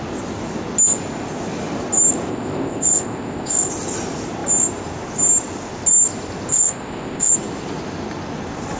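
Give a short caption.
Fledgling tropical mockingbird begging to be fed.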